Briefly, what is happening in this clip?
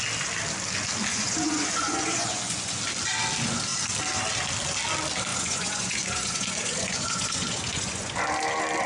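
Desi (zebu) cows mooing.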